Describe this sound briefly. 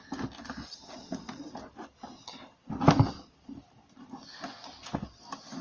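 Scattered clicks, knocks and rustles of hands working on a washing machine's plastic tub and suspension rod.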